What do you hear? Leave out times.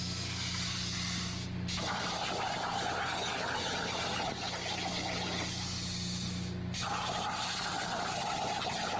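Hypertherm Powermax 45 XP plasma cutter on a CNC table cutting thin sheet steel.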